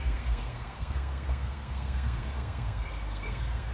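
Steady low outdoor rumble with a few faint, short bird chirps scattered through it.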